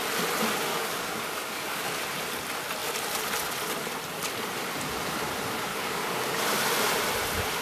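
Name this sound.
ocean waves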